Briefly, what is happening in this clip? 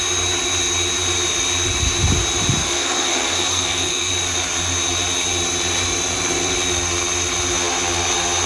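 Agricultural spraying drone hovering, its multirotor propellers giving a steady hum of several tones.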